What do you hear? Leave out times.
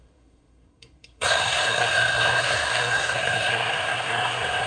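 Two sharp clicks.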